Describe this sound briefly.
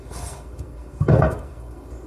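Coffee grounds being stirred in a metal portafilter under a dosing funnel: soft, quick scraping ticks.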